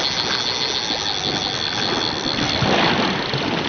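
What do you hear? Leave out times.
Spinning reel's drag buzzing as a hooked fish runs and strips line off the spool.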